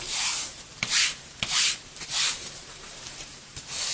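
Hand rubbing freshly applied hockey tape smooth on a hockey stick blade: about five short rubbing strokes.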